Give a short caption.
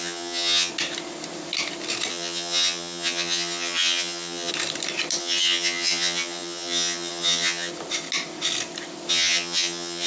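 Irregular sharp clicks and snips of a thin wooden stick being cut and shaved down by hand around a notch, thinning it into a model aeroplane's propeller shaft.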